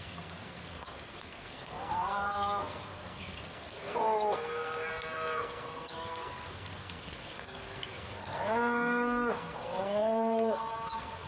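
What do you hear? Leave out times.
Steady rain hiss under a low hum.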